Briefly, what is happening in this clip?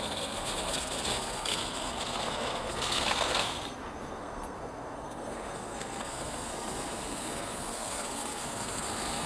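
Minitrains 009 Brigadelok model locomotive running on model railway track, with a steady rattle from its wheels and mechanism.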